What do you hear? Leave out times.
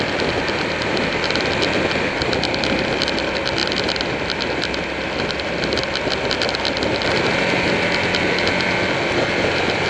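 Buell 1125R's V-twin engine running at road speed through curves, blended with steady wind rush and a fast, continuous rattling.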